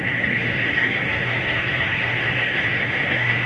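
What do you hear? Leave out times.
HO scale model diesel locomotive running slowly on rough jointed track: a steady high whirring hiss.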